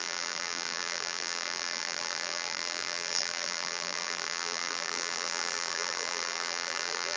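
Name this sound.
laser cutter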